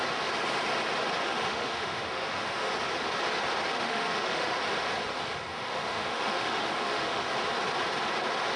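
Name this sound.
river rapids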